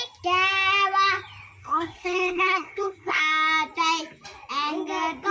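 A young boy singing unaccompanied: a string of held notes broken by short pauses for breath.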